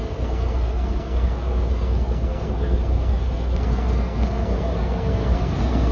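A boat's outboard motor running steadily under way, a continuous low drone heard from aboard.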